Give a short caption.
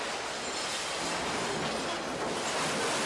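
Scrap metal clattering, crashing and scraping as tangled wire scrap is dropped from a hydraulic grab and handled in a scrap press, over the steady hum of hydraulic machinery.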